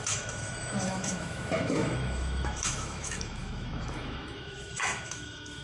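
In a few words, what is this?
spoon and bowl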